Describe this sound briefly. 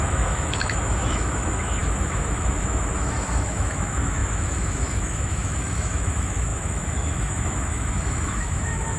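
Insects trilling steadily in a high-pitched tone, over a low rumble.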